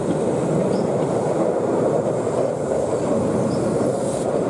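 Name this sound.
train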